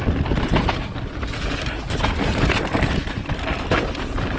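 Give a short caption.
A mountain bike riding down a dirt trail: wind buffets the microphone while the tyres run over rough ground and the bike rattles and knocks over bumps throughout.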